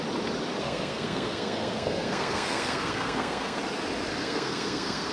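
Mountain stream rushing over small rock cascades: a steady, even sound of falling water.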